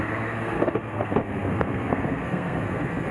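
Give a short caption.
Small go-kart engine heard from the kart itself under wind noise, its note rising and falling as the kart speeds up and slows in traffic.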